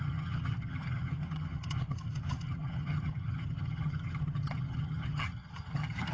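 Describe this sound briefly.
Wind buffeting a mountain bike rider's action-camera microphone at speed, a steady low rumble, with sharp rattles and clicks from the bike over the rough dirt trail.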